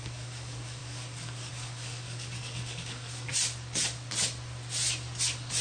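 Eraser rubbing on drawing paper: quiet at first, then a quick run of about six short strokes in the second half.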